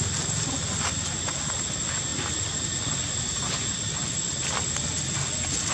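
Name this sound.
footsteps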